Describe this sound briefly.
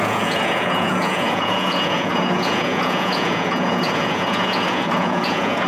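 Automatic barbed-wire making machine running steadily: a loud, continuous clatter of gears and the wire-twisting mechanism.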